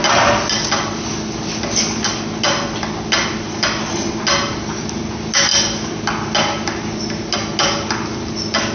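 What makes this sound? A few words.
stick tapping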